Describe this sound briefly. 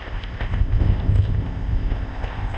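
Wind buffeting a helmet-mounted camera's microphone and knobby mountain-bike tyres rolling over a dirt trail at downhill speed, with scattered knocks and rattles from the bike over bumps.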